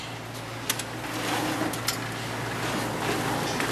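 Vending machine's front door being unlocked and opened: a click at the lock at the start, a few light ticks, and a louder clunk near the end as the door swings open. A steady low hum runs underneath.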